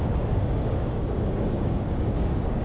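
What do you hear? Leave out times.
A car driving on a wet highway: steady road and wind noise with no break.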